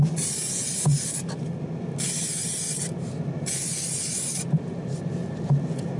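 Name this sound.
spray gun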